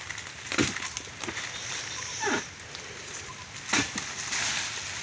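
Two sharp strikes of a dodos, a chisel blade on a long pole, driven into the woody base of oil palm fronds, about three seconds apart.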